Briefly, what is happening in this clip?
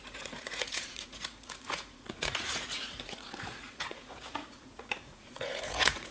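Foil and plastic wrappers of trading-card packs being torn open and crinkled by hand: a long run of irregular sharp crackles and rustles.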